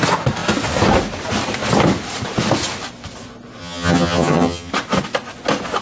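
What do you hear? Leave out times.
Cardboard storage box pulled from a wooden shelf and its contents rummaged through by hand: an irregular run of rustles, scrapes and knocks, with fabric straps and a small wooden box being shifted about inside.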